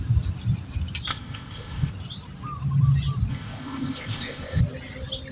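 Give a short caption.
Small birds chirping in short calls on and off, faint, over a low rumbling background.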